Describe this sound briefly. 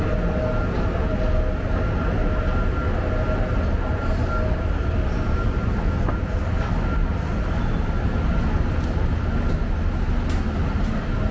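Daegu urban railway train running: a steady low rumble with a thin steady whine over it.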